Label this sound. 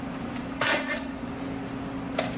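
camera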